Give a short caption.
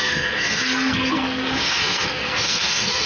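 Steam iron hissing as it is pressed onto a damp pressing cloth.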